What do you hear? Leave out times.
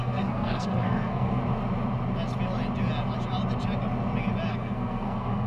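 Steady engine, road and wind drone inside an open-top Honda S2000 cruising on a highway.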